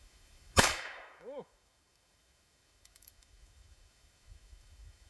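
A single revolver shot about a second in: a sharp crack that rings out briefly. A short voiced grunt follows, and a few faint clicks come around the middle.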